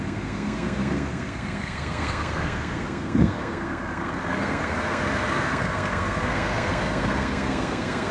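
Car driving along a mountain road: steady engine and road noise with some wind on the microphone, and a brief thump about three and a half seconds in.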